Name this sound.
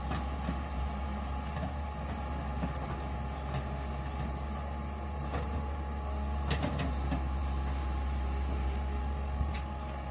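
excavator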